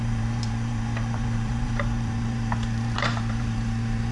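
Steady low hum of the geothermal heat pump running in first-stage heat, with a scattering of light ticks and clicks from handling the brass manifold gauge set and its valve knob. The loudest click comes a little past three seconds in.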